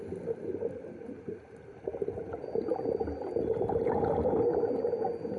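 Scuba diver's exhaled bubbles gurgling from the regulator, heard underwater. They fade to a lull about one and a half seconds in, then a fresh exhale bubbles up about two seconds in.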